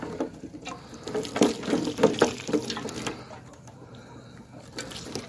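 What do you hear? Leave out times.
Boiling water being poured in irregular spells onto a wire-mesh cage trap and the snow beneath it, splashing and trickling with short pauses between pours.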